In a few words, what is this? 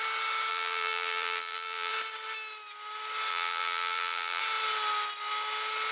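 rotary tool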